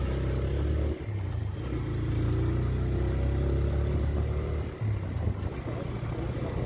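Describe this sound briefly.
A TVS Raider 125's single-cylinder engine pulling the motorcycle along the road. Its pitch rises as it accelerates and drops back several times.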